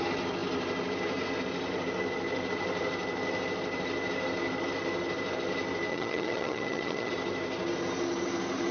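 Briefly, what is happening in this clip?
Pillar drill press running steadily while bamboo pieces are held up to its bit.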